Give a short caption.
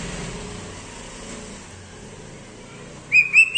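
Black-capped lory whistling.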